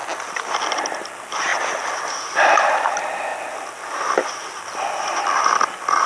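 Lake water sloshing and splashing around a float tube in short, irregular bursts, with a couple of sharp clicks from handling the landed bass.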